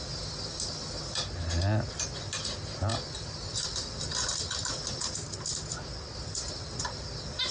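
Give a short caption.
Lutino cockatiel shifting about on a wooden playstand, making scattered light clicks and taps.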